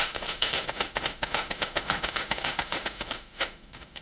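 A deck of tarot cards being shuffled by hand: a fast, crackling run of card clicks and slaps that stops shortly before the end.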